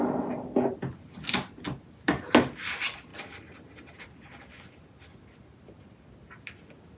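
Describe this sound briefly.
Craft knife drawn along a ruler through a thin brown wax sheet on paper.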